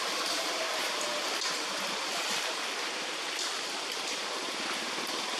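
Steady outdoor background hiss with a few faint ticks scattered through it.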